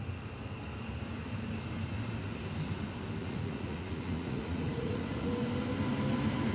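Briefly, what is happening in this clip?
An EN57AKM electric multiple unit pulling away from the platform, its motors whining as it picks up speed. The whine rises slowly in pitch, and the rumble of the wheels on the rails grows steadily louder as the carriages pass close by.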